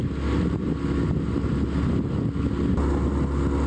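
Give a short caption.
A sailboat's engine running steadily with the boat under way. It holds a constant, even pitch.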